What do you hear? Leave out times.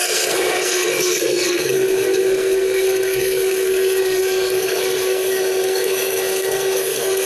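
Electric hand blender running steadily at one constant pitch, its blade whipping milk with coffee and sugar into a froth in a glass jug.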